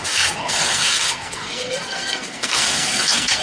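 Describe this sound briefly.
Steady hiss with light metal clicks and scrapes from a ring spanner and feeler gauge at a diesel engine's rocker-arm adjuster as the valve clearance is set.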